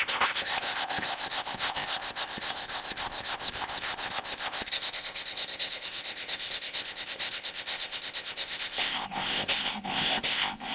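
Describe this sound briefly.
Sandpaper rubbing back and forth over a rusty steel scissor blade, hand-sanding off the rust.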